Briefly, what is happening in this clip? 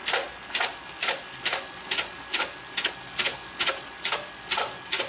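A cup of fortune sticks being shaken in rhythmic strokes.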